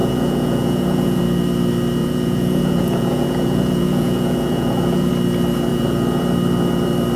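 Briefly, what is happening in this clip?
Steady electrical hum with a faint high whine above it.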